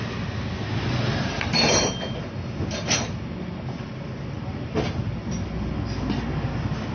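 Metal engine parts and tools clinking as a motorcycle engine is assembled: one sharp ringing clink about one and a half seconds in, the loudest, then a smaller one and a few lighter knocks, over a steady low rumble.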